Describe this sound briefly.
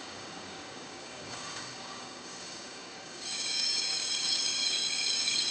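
Muratec Murata MW400 CNC lathe cutting a large metal disc: the spindle and tool give a steady high-pitched whine made of several tones over the noise of the cut.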